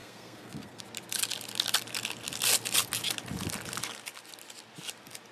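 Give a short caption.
Foil wrappers of Panini Prestige football card packs crinkling and tearing as packs are ripped open by hand. It comes in bursts of crackly rustling.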